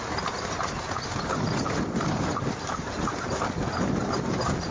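Horse pulling a buggy, its hooves clip-clopping in a steady rhythm of about three strikes a second over a steady low rumble.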